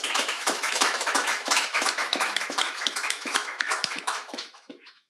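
Audience applauding: many hands clapping densely, thinning out and stopping near the end.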